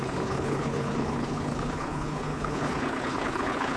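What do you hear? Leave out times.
A 1960s truck engine running.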